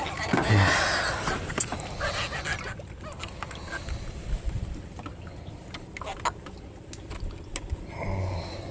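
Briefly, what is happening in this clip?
A small fish being landed by hand into a wooden boat.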